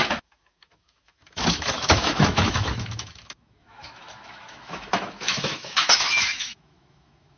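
Loud crashing and clattering of household objects being knocked down and falling, in three bursts: a short one at the start, then two longer ones, the last loudest just before it stops about six and a half seconds in.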